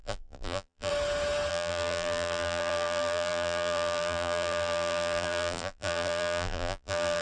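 Ferrari Formula One car's engine held at high revs in seventh gear at full throttle, heard onboard as one steady high tone with overtones over wind and tyre noise. The sound cuts out briefly several times in the first second and twice more near the end.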